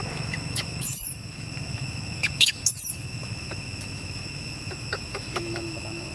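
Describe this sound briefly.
Brief, very high squeaks from young long-tailed macaques, each falling in pitch, coming singly and in pairs about half a dozen times over a steady high-pitched whine.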